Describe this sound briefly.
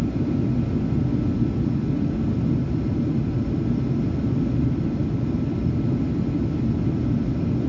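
Steady cabin noise inside a Boeing 737 airliner on its descent: the deep, even rumble of the engines and airflow.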